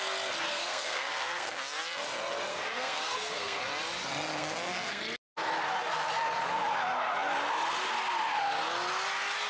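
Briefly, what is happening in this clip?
Drift car engine revving up and down as the throttle is worked, with tires squealing and skidding.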